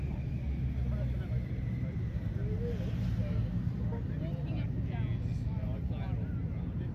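A motorcycle engine idling steadily, with faint voices over it.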